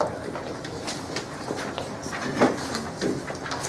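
Classroom room noise: scattered light knocks, clicks and rustles with a few brief, faint voices in the background.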